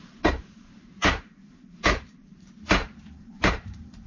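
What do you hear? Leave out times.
Loose rock rubble clattering and knocking as stones are pried loose and shifted with a hammer and by hand. Early on comes a run of about eight sharp, evenly spaced strikes; the rest is near-continuous rattling of stone on stone.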